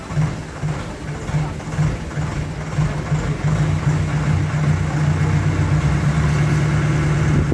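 Diesel engine of a JCB mobile crane running while the crane holds a lifted load, choppy at first and settling into a steadier, slightly louder note about three seconds in.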